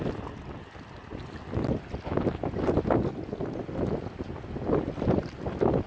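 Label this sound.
wind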